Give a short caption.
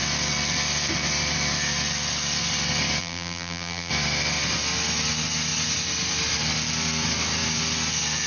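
Old backpack brush cutter's two-stroke engine running at working speed as its line head cuts grass.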